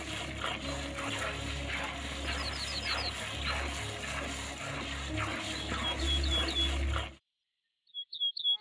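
A sheep milked by hand into a metal pail: rhythmic squirts of milk striking the pail, with short runs of high bird chirps. The sound cuts off suddenly about six and a half seconds in, and a loud run of bird chirps follows near the end.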